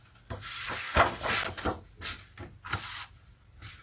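Sheets of patterned paper being handled and slid over a worktable: soft rustling with a few light taps and knocks.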